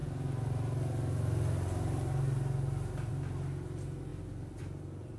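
Motorbike driving past on the street: its engine grows louder, is loudest around one and a half to two and a half seconds in, then fades away. A couple of short clicks come later.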